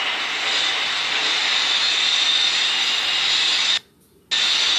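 Steady, fairly loud hiss-like background noise with no speech, dropping out abruptly for about half a second near the end before resuming.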